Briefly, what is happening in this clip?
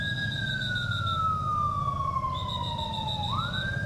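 Police motorcycle sirens.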